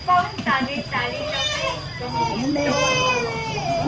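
People talking indoors, with high-pitched children's voices mixed in among the adults' speech.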